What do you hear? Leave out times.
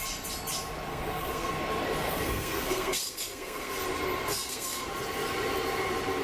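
An Odakyu 3000-series and 5000-series coupled electric train passes over a level crossing.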